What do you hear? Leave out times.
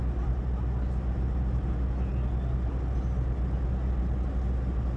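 Steady in-flight cabin noise of a Fokker 100 airliner: its rear-mounted Rolls-Royce Tay turbofans and the airflow make a loud, even drone with a steady low hum.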